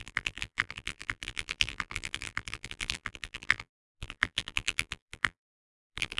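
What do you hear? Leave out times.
Typing test on a KBDFans Tofu65 2.0 aluminium 65% keyboard with C³ Banana Split linear switches, an aluminium plate, GMK Oblivion keycaps, a 60 g silicone bowl mount and no foam.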